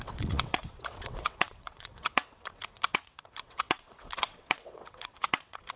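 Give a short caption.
Airsoft pistols firing.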